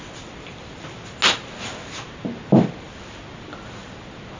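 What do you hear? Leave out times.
Whiteboard marker being handled.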